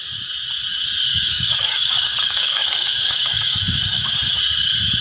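Steady high-pitched insect drone over irregular low rumbles and thuds as a bamboo-framed lift net is hauled up through the water, stirring and splashing it.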